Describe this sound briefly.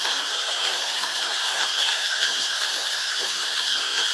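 Steady high-pitched drone of forest insects, with a few faint ticks.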